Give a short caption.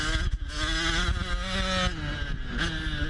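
Dirt bike engine under hard throttle, heard from the bike itself. Its pitch climbs and drops again and again as the rider accelerates, shifts and eases off.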